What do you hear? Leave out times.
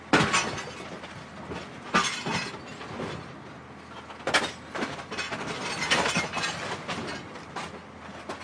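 A television being crushed: continuous cracking and crunching as it breaks apart, broken by many irregular sharp cracks.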